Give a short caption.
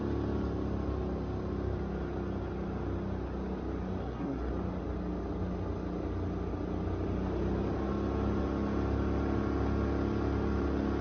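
Boat's outboard motor running steadily under way, with water and wind rushing past.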